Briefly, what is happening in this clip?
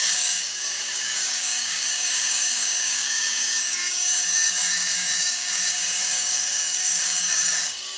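Handheld rotary tool with a grinding bit running, its motor whining steadily while it grinds down a small model part.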